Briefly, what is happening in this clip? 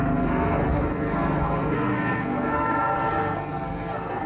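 Eurocopter EC135 twin-turbine police helicopter flying overhead.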